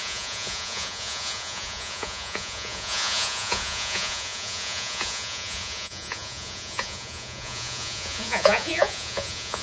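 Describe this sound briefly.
Napa cabbage, onion and carrots sizzling in a hot wok while a spatula stirs and tosses them, with small scrapes and knocks of the spatula against the pan.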